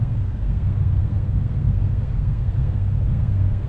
Bibliothek Wirtschaft & Management @ TU Berlin Hauptgebäude - Enter Bib Wirtschaft & Management